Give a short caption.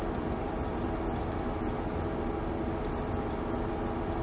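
Car engine and road noise heard from inside the cabin while driving at an even speed, a steady hum with a low rumble.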